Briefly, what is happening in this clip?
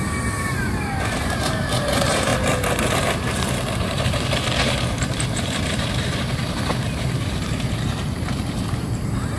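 Electric motor and propeller of a radio-controlled LA-7 warbird model.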